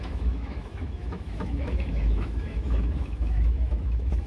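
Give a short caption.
Heritage tourist train's wooden carriages rolling along the track: a steady low rumble with rattling and clatter.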